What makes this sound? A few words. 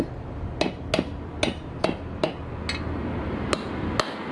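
hammer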